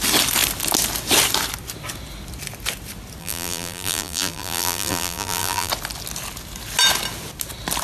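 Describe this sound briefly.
Slime full of beads being squished, stretched and pressed by hand in a glass bowl: sticky crackling and irregular small pops.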